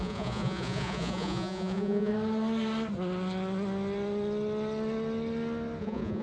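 Sport motorcycle engine accelerating hard, its pitch rising, with a sudden drop in pitch at an upshift about two and a half seconds in and another about five and a half seconds in.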